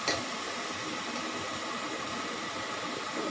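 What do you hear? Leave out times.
Steady hiss of a cucumber and coconut mixture frying in a metal wok on a gas burner.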